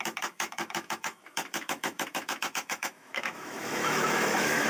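Rapid, even hammer taps, about six or seven a second, that stop about three seconds in. A steady rushing noise follows.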